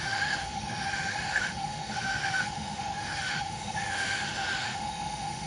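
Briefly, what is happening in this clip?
Rotary carving tool spinning a Kutzall carbide burr with a steady whine.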